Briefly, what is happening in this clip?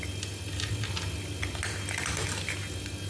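Two cats eating dry kibble: irregular, crisp crunching clicks as they chew, over a steady low hum.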